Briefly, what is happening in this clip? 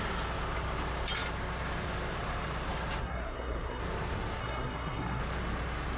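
A hand framing hammer driving a nail into lumber.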